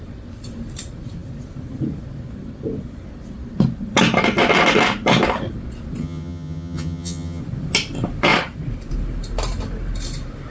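Hands handling crochet tools, wire and yarn on a tabletop: scattered small clicks and taps, with a denser run of louder scraping and clicking about three and a half seconds in that lasts a second and a half.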